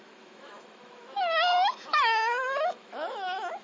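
Chihuahua crying in high-pitched whines: three drawn-out cries that bend up and down in pitch, the first two loud and the last one fainter.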